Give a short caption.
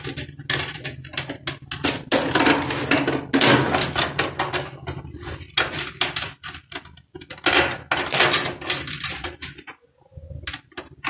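Irregular metallic clicks and rattling from hands working brass connector fittings inside a Jaquar stainless-steel overhead shower body, as the fittings are tightened and the body is shifted and turned. The clicks come in denser clusters at intervals, with a few sharper knocks.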